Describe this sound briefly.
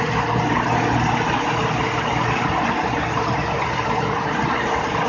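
Ford 5880 tractor engine running steadily under load while driving a straw chopper, whose chopping and blowing of straw adds a dense rushing noise over the engine hum.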